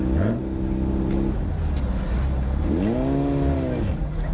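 Honda CBR600RR's inline-four engine running at low speed as the bike rolls along. About three seconds in, an engine is revved up and back down once.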